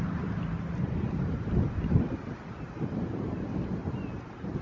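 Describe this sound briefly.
Wind buffeting the microphone outdoors, an uneven low rumble that swells and dips in gusts.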